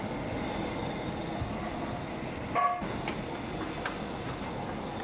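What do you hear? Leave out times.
Steady rushing roar of a large gas burner's open flame under a metal cooking pan.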